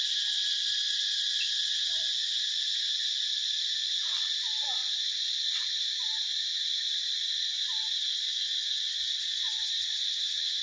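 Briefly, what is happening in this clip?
Continuous high-pitched drone of a forest insect chorus.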